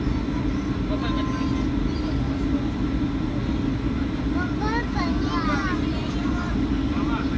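Steady low rumble of a moving vehicle, unchanging throughout, with faint voices about four and a half seconds in.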